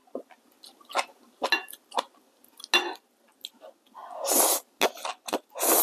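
Noodles being slurped in two long rushes near the end, between short wet smacks and clicks of chewing.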